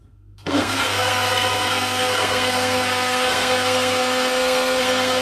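Electric blender running steadily at one pitch, blitzing pancake batter of oat flour, eggs, almond milk, cacao and protein powder; it starts up after a brief quiet moment under a second in.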